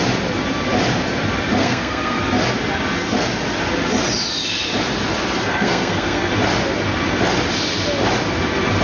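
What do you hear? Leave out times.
LVD Shape Delta CNC punch press running a program: a continuous, dense rattle of rapid repeated punch strokes as the sheet is moved under the punch head.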